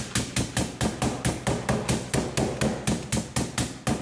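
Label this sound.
meat mallet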